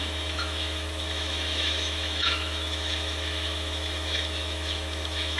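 Steady electrical hum on the outdoor webcam's audio feed, with a few faint ticks and one short, sharp sound about two and a half seconds in.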